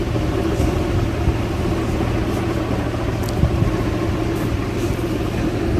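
Steady low rumble of shop background noise, with a few faint clicks about halfway through.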